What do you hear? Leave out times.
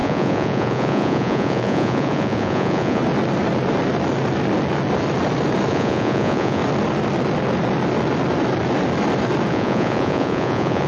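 Steady, loud rushing cabin noise of an airliner in flight, engine and airflow noise heard from inside the cabin, unchanging throughout.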